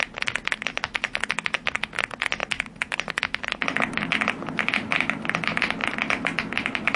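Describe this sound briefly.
Fast continuous typing on a Leobog Hi75 budget gasket-mounted mechanical keyboard with stock, unlubed Greywood V4 linear switches and double-shot PBT keycaps: a dense stream of key clacks as the keys bottom out.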